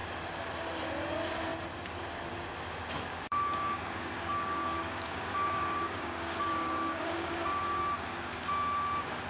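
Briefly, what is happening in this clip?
Heavy construction machinery running steadily, a Liebherr crawler crane's diesel and other plant.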